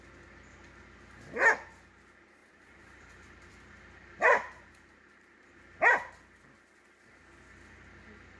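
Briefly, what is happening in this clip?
Blue Lacy dog barking at a raccoon it has bayed: about eleven short, sharp barks at irregular intervals, a few of them in quick pairs.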